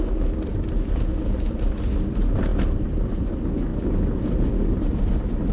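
Electric kick scooter rolling over sidewalk paving: a steady low rumble and rattle, with a couple of short clicks about two and a half seconds in.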